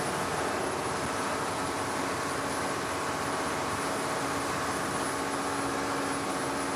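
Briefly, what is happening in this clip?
Longtail boat engine running steadily at cruising speed, a loud even drone over a rush of wind and water.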